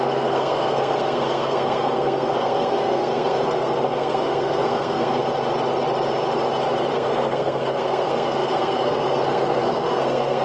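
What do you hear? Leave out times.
An engine or motor running steadily: an even drone with a constant whine that does not change pitch or level.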